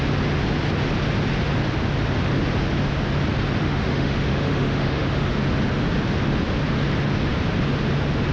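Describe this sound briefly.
A vehicle driving at highway speed: a steady rush of road and wind noise over a low, even engine hum.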